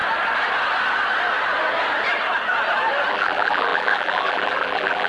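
Studio audience laughing, a long, steady wave of laughter, heard on a 1941 radio broadcast recording.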